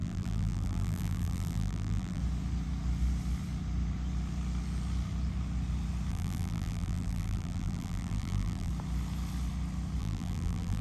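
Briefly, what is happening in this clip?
DJI Agras T10 crop-spraying quadcopter drone in flight, its rotors giving a steady low drone that keeps an even level.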